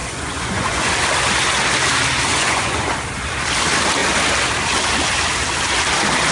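Ocean waves washing, a steady rush of water that swells and eases every couple of seconds.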